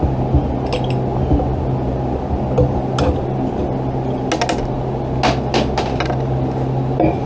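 Scattered light clicks and metal knocks as the cylinder head is worked off a Minarelli V1 moped engine by hand, with one sharper knock near the end. A low steady hum runs underneath.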